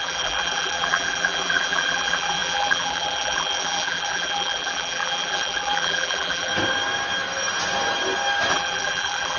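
Upright vacuum cleaner running on carpet: a steady motor whine over a rushing of air, with a couple of light knocks in the second half.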